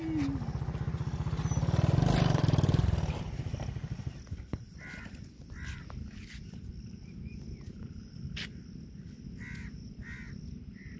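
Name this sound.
animal calls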